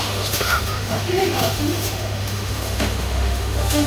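Indistinct voices talking quietly in the background, over a steady low hum.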